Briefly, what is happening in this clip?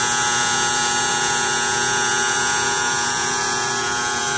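Plastic recycling and pelletizing line running.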